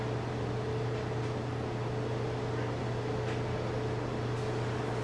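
Steady low mechanical hum over a constant hiss, with a few faint, short high ticks.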